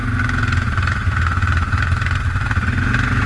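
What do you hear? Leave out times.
Single-cylinder Suzuki ATV engines running at low throttle as the quads wade through deep water on a trail, the revs rising and falling, with water sloshing and splashing around the wheels.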